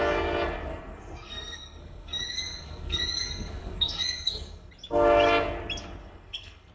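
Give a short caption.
Train horn sounding three blasts.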